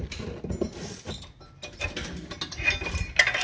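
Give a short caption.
Flat-blade screwdriver prying old rear brake pads out of the caliper bracket: irregular metallic scrapes and clinks of the tool and pads against the bracket and pad clips.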